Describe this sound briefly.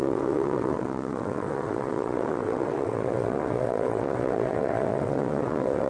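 A field of 500cc Formula 3 racing cars, Coopers among them, racing past together, their single-cylinder engines running hard at high revs.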